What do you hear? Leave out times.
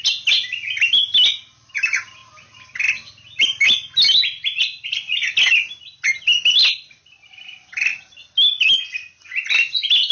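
Ruby-throated bulbuls (kutilang emas) calling noisily.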